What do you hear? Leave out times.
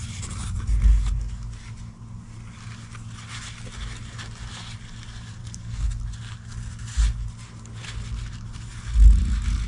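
A shop rag scrubbing and wiping the inside of an International Harvester 1066 tractor's cast-iron PTO housing, in irregular scratchy strokes, cleaning out dirt before it is reassembled.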